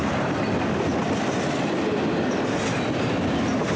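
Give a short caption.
Double-stack intermodal well cars rolling past at speed: a loud, steady rumble of steel wheels on rail, with regular clicks as the trucks pass over joints.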